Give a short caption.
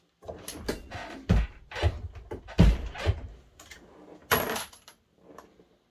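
Brass 6.5 Creedmoor rifle cases clinking and clattering as they are handled: a string of sharp metallic clicks and clinks, some ringing briefly.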